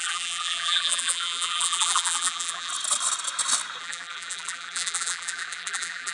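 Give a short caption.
La Marzocco Strada AV's cool-touch steam wand hissing in a stainless steel pitcher of milk.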